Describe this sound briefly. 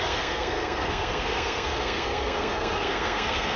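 Airliner engines running loud.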